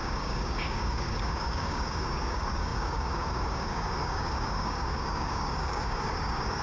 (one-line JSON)
{"title": "Brighton, MI raccoons, Winans Lake", "date": "2010-07-18 02:10:00", "description": "World Listening Day 7/18/10, 2:10 AM. Winans Lake, Brighton MI. Raccoons, Green Frogs, Air Conditioners, Traffic.", "latitude": "42.47", "longitude": "-83.83", "altitude": "266", "timezone": "America/Detroit"}